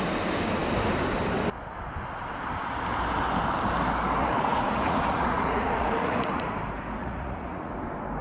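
Jet airliner engine noise: the rushing of a twin-engine widebody that has just passed overhead with its gear down, cut off abruptly about one and a half seconds in. It gives way to the rumble of a four-engine widebody airliner approaching to land, building and then easing slightly near the end.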